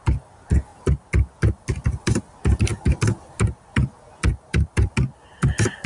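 Typing on a computer keyboard: single keystrokes clicking at an uneven pace of about three or four a second.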